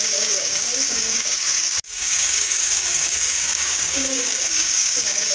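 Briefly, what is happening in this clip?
A looped background sound bed.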